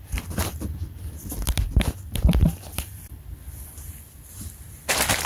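Light clicks and knocks of metal brake parts and tools being handled, a cluster of sharp ones about one and a half to two and a half seconds in. A rustling noise starts near the end.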